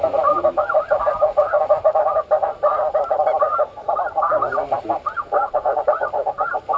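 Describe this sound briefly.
Dense chorus of snow goose calls: many short honks overlapping without a pause.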